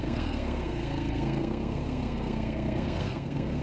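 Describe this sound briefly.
2013 Husqvarna TE310R's single-cylinder four-stroke engine, ridden off-road, revving up and down constantly with the throttle.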